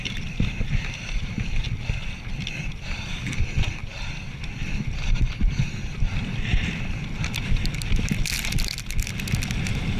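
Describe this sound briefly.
Mountain bike ridden fast over a rough forest trail, heard from the handlebars: a steady rumble of tyres on the ground with frequent sharp rattles and knocks as the bike jolts over bumps.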